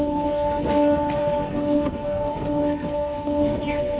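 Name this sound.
train horn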